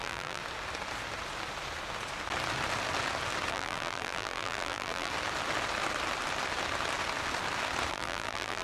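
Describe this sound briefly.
Heavy downpour: a steady hiss of rain on surfaces.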